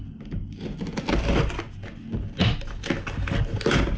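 Scissors cutting into a cardboard box, with scraping and a series of sharp clicks and knocks as the box is handled; the sharpest knock comes a little past halfway.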